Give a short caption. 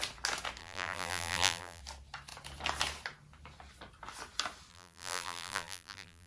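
Plastic ration packaging crinkling and rustling in irregular crackles as it is handled and a foil pouch is pulled out of a plastic bag.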